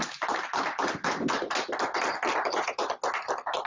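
Audience applauding, many hands clapping together, the claps thinning out and stopping near the end.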